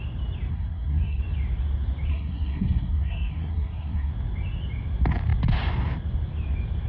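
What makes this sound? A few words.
chirping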